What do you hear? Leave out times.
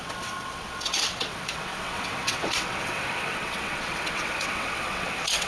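Scattered sharp taps, clicks and light rattles from a kitten playing among dry plant stems and a plastic planter box on a windowsill.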